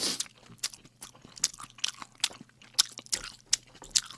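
Close-miked chewing of a mouthful of cream jjamppong noodles: irregular wet smacks and clicks of the mouth, several a second.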